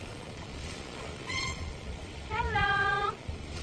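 Beluga whale calls: a short high squeal about one and a half seconds in, then a longer, louder, lower squeal that wavers at its start and then holds one pitch, over a steady low hum.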